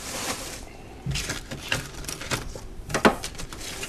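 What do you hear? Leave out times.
Packaging and small items being handled and moved on a table: irregular rustling and crinkling with several sharp clacks as things are set down.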